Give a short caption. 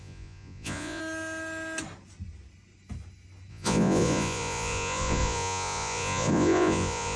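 Aftermarket UTV windshield washer and wiper kit being run.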